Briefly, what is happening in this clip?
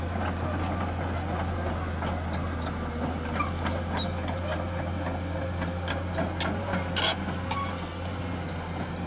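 Kobelco SK250LC crawler excavator travelling on its steel tracks: the diesel engine runs steadily under load, with irregular clanks and squeaks from the track chains and rollers.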